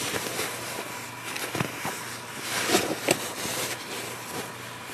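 Handling noise from a camera being gripped and repositioned: a few soft knocks and rustles, the loudest about three seconds in, over a faint steady hum.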